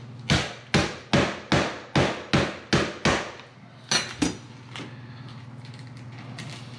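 Chef's knife chopping through the hard, smoked armored body of a whole armored catfish (pleco) onto a cutting board: a run of eight sharp chops about two and a half a second, then two more after a short pause.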